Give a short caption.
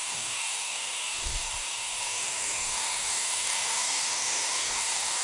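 Air plasma torch on a CNC plasma table finishing a cut through stainless steel tubing.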